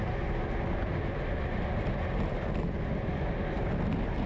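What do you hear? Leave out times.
Steady rush of wind and road noise picked up by a camera riding on a racing road bicycle at speed, heaviest in the low rumble.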